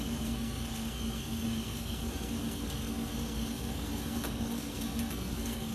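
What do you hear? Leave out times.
Mazak Quick Turn Nexus 350-IIMY CNC lathe machining a large metal shaft: steady spindle and cutting noise with coolant spray and a constant hum.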